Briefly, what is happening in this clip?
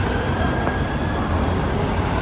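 Street traffic: a steady low rumble of passing vehicles.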